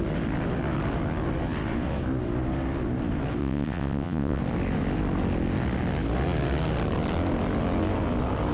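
Husqvarna FC350's 350cc four-stroke single-cylinder motocross engine running hard, its revs rising and falling continuously as it is ridden around the track.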